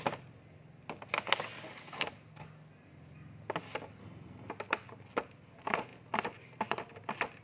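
Clear plastic blister packaging of a boxed toy tractor crackling and clicking as fingers press and tap it, in short clusters of sharp clicks.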